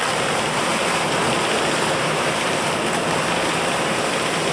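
Wind and rough seas rushing past a sailing catamaran, heard from inside the saloon as a steady rush. There is no slamming of waves under the bridgedeck.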